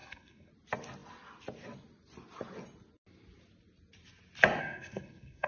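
Chef's knife slicing green bell pepper, then onion, on a wooden cutting board: separate, irregular knocks of the blade striking the board, with the sharpest strike about three-quarters of the way through.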